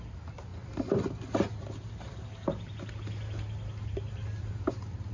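A few short, sharp clicks and knocks, the loudest about half a second in, as hands press the small plastic rock-light control module into place and handle its wires in the engine bay, over a low steady hum.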